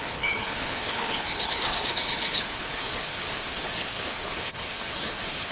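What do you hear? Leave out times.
Outdoor birdsong ambience over a steady hiss.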